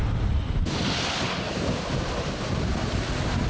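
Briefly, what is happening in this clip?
Street traffic at a signalled intersection: cars passing, with wind buffeting the microphone in a heavy low rumble.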